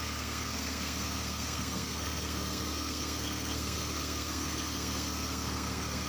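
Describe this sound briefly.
Tractor-driven thresher running steadily: a continuous low tractor-engine hum with a steady high whine from the machine.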